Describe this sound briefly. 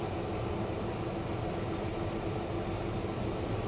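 Scania K230UB bus's five-cylinder diesel idling steadily while stopped, heard inside the upper deck.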